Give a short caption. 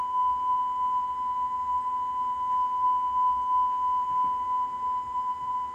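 A television playing a continuous, steady high-pitched beep tone from a VHS tape while the picture shows only a blank white screen.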